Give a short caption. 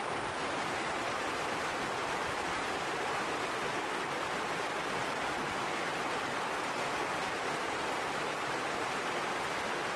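Stream water running over rocks: a steady rush that holds the same level throughout.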